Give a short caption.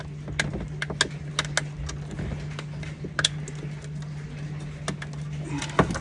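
Scattered small clicks and rattles of wires and plastic spade connectors being handled as a rocker switch is worked out of its panel, over a steady low hum.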